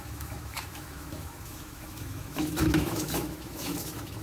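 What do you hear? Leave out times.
Kitchen tap running into a stainless steel sink while raw crabs are rinsed by hand over a plastic colander, with scattered knocks and clicks as the crabs are handled.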